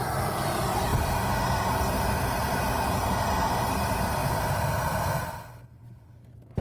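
Pink noise test signal played through a car's front speakers, a loud, even hiss with strong bass, used to measure the bass response after the doors were sound-deadened. It dies away about five and a half seconds in, and a single click follows near the end.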